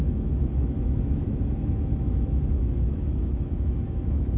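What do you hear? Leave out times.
Airbus A350-900 takeoff heard inside the cabin: the Rolls-Royce Trent XWB engines at takeoff thrust over a steady, heavy rumble from the runway roll.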